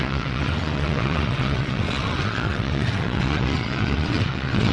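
Double-stack intermodal well cars rolling past at low speed: a steady rumble of steel wheels on rail.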